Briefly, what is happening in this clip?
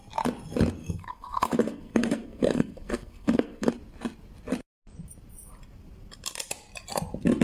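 Hard clear ice being bitten and chewed.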